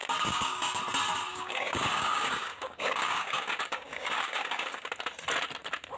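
Wet snail shells poured from a pot onto a stainless steel plate, clattering and rattling against the metal and each other in a dense run of clicks, with water splashing as they land.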